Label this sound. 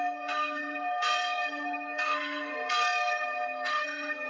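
church bell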